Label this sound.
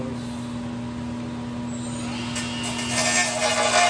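power tool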